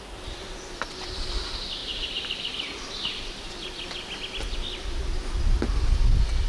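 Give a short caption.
Forest ambience.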